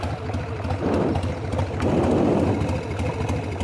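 1999 Harley-Davidson Sportster 1200's air-cooled V-twin engine running steadily at low speed, swelling a little in loudness around the middle.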